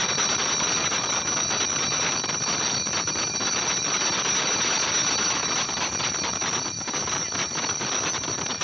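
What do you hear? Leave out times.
Brass ritual hand bell shaken rapidly.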